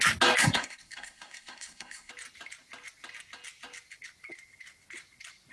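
A few words at the very start, then a hand-twisted pepper mill grinding peppercorns: a faint, quick run of crunching clicks, several a second.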